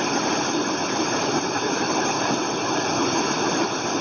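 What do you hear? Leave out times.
Large waterfall crashing over rock: a loud, steady rush of falling water that never changes.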